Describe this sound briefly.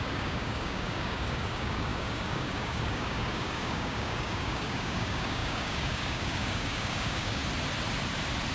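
Waterfall pouring from a concrete outlet and cascading down a rocky slope: a steady, loud rush of white water.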